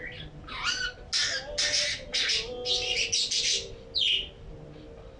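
Pet budgerigar chattering: a run of short, harsh chirps and squawks, loudest between about a half and four seconds in.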